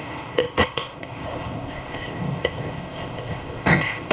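Flour tipped from a bowl into a stainless-steel mixing bowl, with three sharp clinks as the bowls knock together about half a second to a second in, and more knocks near the end as the emptied bowl is put down.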